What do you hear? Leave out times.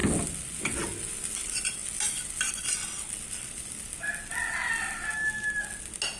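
Diced sweet potato and apple sizzling in a frying pan, stirred with a metal spoon that scrapes and knocks against the pan.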